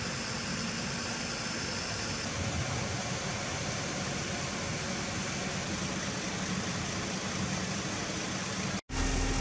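Fire engine running, a steady low engine hum under a broad even noise. It drops out abruptly for an instant near the end, then comes back as a steadier hum.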